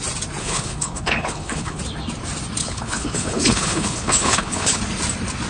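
Young Great Dane puppies scuffling and playing on brick pavers: an irregular patter of paws and nails with small knocks and scuffs, the sharpest a little past halfway.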